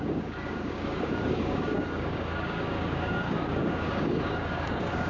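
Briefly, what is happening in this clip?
Heavy earthmoving machine's diesel engine running under load, with irregular crunching and scraping of gravel.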